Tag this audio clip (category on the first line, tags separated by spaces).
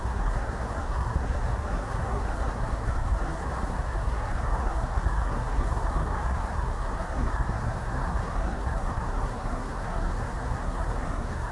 Soundscapes > Nature
alice-holt-forest nature raspberry-pi